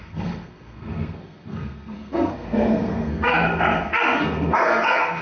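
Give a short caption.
Labrador retriever puppy vocalising during tug-of-war play over a leash.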